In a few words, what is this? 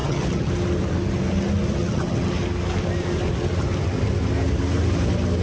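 speedboat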